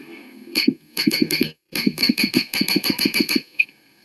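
A quick run of sharp clicks in three bursts: one click, then four, then a fast run of about eight a second lasting under two seconds.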